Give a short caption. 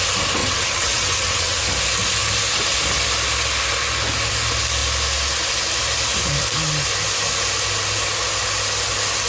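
Ground beef with diced onion and bell pepper sizzling steadily as it browns in a pot, stirred and broken up with a silicone spatula, with a few light scrapes.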